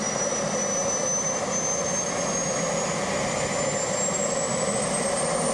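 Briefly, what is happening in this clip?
Gas turbine engine of the Ghia Gilda show car spooling up.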